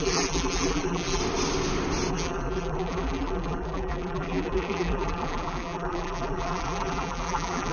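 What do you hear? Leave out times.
Seibu 6000 series electric train running on the rails, with steady rolling rumble and repeated clicks of the wheels over rail joints.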